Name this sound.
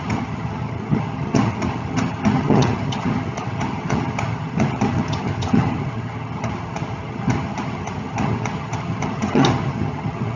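computer mouse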